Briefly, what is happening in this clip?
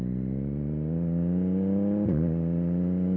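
2023 Yamaha XSR900's inline-three engine through a Spark aftermarket exhaust, under way. It holds steady revs.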